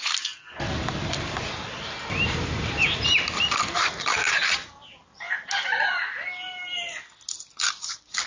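Crunching and scraping as a fish is cut on a boti blade, with sharp clicks of the cuts. A rooster crows once about five and a half seconds in.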